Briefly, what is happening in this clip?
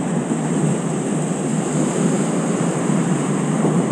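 Ocean surf washing on the beach, a steady rushing noise.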